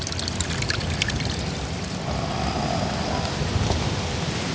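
Coconut milk poured from a pot into a small hand strainer and trickling through into a basin as the grated coconut is squeezed, over a steady hiss.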